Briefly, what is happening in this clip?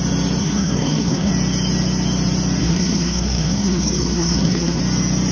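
Automatic tank-shell welding carriage running a capping pass: a steady low machine hum with an even hiss on top.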